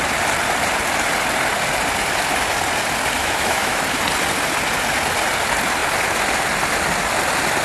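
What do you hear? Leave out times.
Shallow stream at its normal low flow, running over a gravel bed and small riffles: a steady rush of water with no change in level.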